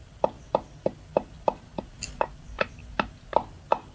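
Wooden pestle pounding whole spices in a wooden mortar by hand: a steady rhythm of short knocks, about three a second.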